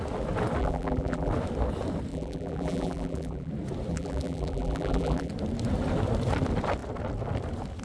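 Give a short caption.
Strong wind buffeting the microphone.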